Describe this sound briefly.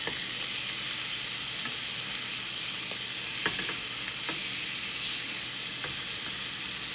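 Seasoned beef steaks searing in hot olive oil in a pan: a steady, loud sizzle.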